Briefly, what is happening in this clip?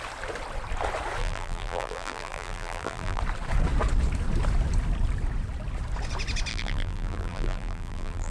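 Splashing steps of a hiker and a dog wading through a shallow, rocky mountain creek, over the steady sound of the running stream.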